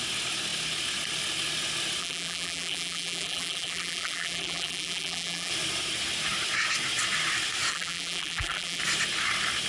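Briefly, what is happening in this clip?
MTO Sport gyroplane's engine running steadily at low power while taxiing.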